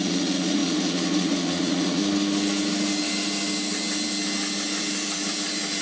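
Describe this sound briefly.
Lumberjack BS305 12-inch band saw running, its blade cutting through plywood as the board is turned round on a circle-cutting jig, with dust extraction running.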